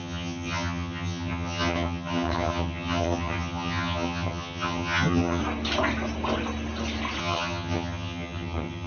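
Water running from a kitchen tap and spattering as fresh herbs are rinsed under it, with a single sharp knock about five seconds in.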